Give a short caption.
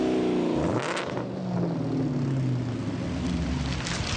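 V8 engines of a Ford Mustang 5.0 GT and a Hemi Dodge Charger at full-throttle acceleration. Engine pitch climbs and falls back with each upshift, over several runs, with a couple of sharp knocks in the later part.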